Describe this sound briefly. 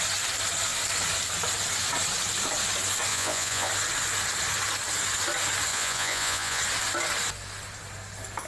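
Marinated chicken hitting hot oil in a kadhai and sizzling loudly at once, with a spatula clicking and scraping against the pan as the pieces are stirred.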